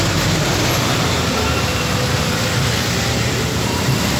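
Busy street traffic, with motorbikes passing close by: a steady mix of engine noise, a little louder at the start.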